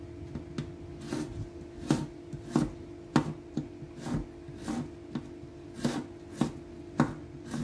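Kitchen knife slicing a raw carrot into rounds on a plastic cutting board, each cut ending in a sharp knock of the blade on the board, in a steady rhythm of a little under two cuts a second.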